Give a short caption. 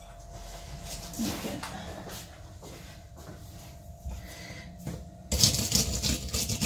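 Cardstock and a metal cutting die handled on a craft mat.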